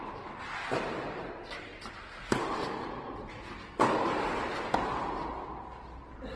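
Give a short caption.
Tennis ball rally.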